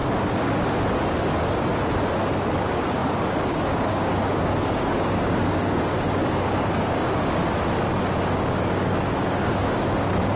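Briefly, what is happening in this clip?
Harley-Davidson Shovelhead V-twin running steadily at cruising speed, heard from the rider's seat under heavy wind rush on the microphone.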